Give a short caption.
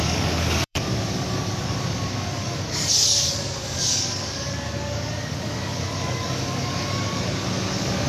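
Scania 113 truck's diesel engine heard from inside the cab on a long mountain descent, held in a low gear for engine braking: a steady drone with a whine that slowly rises and falls in pitch.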